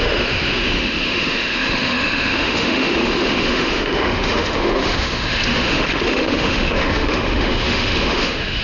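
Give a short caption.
Mountain bike riding down a leaf-covered dirt singletrack, tyres rolling over dirt and leaves, with wind rushing over the rider-mounted camera's microphone.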